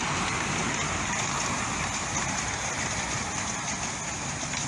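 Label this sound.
miniature steam train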